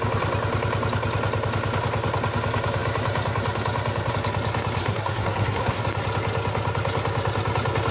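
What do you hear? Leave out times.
Single-cylinder Changchai diesel engine of a two-wheel power tiller running steadily under load as it pulls a potato harvester through the soil, with metallic clatter from the digger's chain conveyor.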